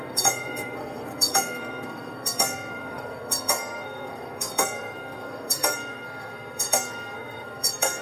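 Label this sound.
level crossing bell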